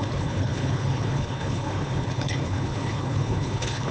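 Steady low machine hum of room background noise, with a few faint light clicks about two and a half and four seconds in.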